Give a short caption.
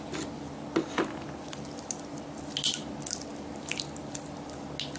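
Green toy slime squeezed and kneaded by hand, giving scattered wet squelches and small pops.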